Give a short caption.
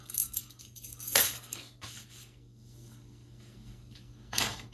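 Small parts and tools being handled and set down on a wooden workbench.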